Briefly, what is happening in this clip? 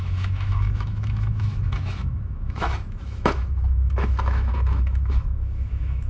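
Paper crinkling and rustling as a sheet is folded into a funnel, with many sharp crackles over a low steady hum.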